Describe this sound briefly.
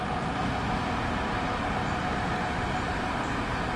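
MBTA commuter train rolling slowly into a station, its diesel locomotive giving a steady drone with a few faint, scattered ticks.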